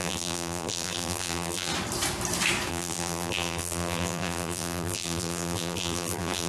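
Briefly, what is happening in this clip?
Kitchen faucet running a thin stream into the sink, with irregular small splashes and clicks as a cat laps from the stream.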